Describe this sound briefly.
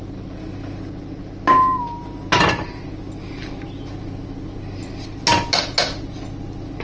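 Kitchen utensils knocking under a low steady hum.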